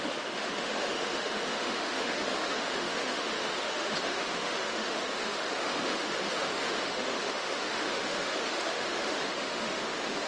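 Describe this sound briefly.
Steady rush of flowing river water.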